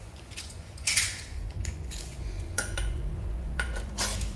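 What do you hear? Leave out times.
Sharp metallic clicks and rattles of hand tools and fasteners as the plastic cooling fan is taken off the magneto flywheel of a Peugeot Kisbee 4-stroke scooter engine, some clicks in quick runs.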